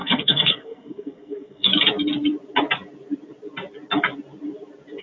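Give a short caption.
Computer keyboard keystrokes and mouse clicks, faint, coming in short irregular clusters over a low steady hum.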